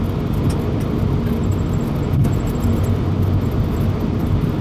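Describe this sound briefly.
Flight deck noise of an Airbus A380 taxiing slowly.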